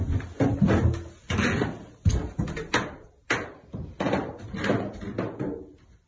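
Footsteps thudding on carpeted stairs and floor, about two steps a second, stopping shortly before the end.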